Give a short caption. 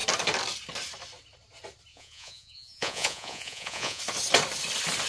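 Dry bamboo leaves and stems rustling and crackling as bamboo poles are pulled through a thicket, with frequent sharp knocks and snaps of the stalks.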